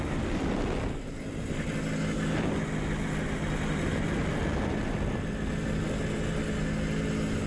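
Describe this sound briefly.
CZ two-stroke motorcycle engine running at steady road speed under way, heard from the saddle with wind rush over the microphone.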